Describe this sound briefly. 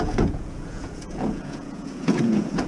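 Plastic Thule rooftop cargo box being handled at its lid: a string of short knocks and clunks as the lid and its rails are pushed and shifted.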